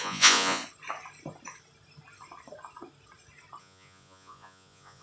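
Pot of tom yum fish broth boiling on a gas burner, with soft, irregular bubbling pops. A short, loud hiss comes about half a second in.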